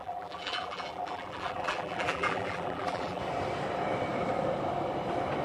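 An electric express train passing at speed through snow: wheels clacking over the rail joints in the first half, then a steady rushing noise as the rear cars go by, with a steady tone held throughout.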